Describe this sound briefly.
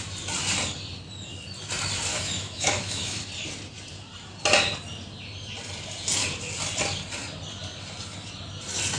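Kittens feeding from small glass cups on a tiled floor: irregular clicks, taps and scrapes of mouths and cups.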